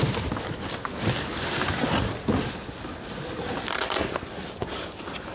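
Cardboard box being shifted, then rustling and handling noises as someone rummages inside a bag, with a brief louder rustle about three and a half seconds in.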